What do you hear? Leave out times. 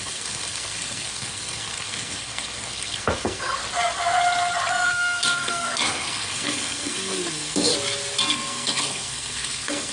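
Sauce-coated shallots, garlic and lemongrass sizzling in a hot metal wok, with a metal spatula scraping and knocking against the wok as it stirs.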